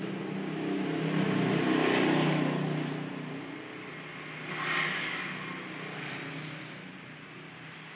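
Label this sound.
vehicle engine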